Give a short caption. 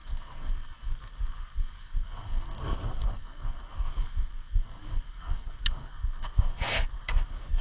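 Skis scraping and crunching on snow, over a steady low rumble of wind on a helmet-mounted camera's microphone.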